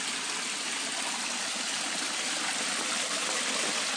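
Small garden-pond waterfall spilling over stacked rocks into the pond, a steady trickling splash of water that grows a little louder near the end.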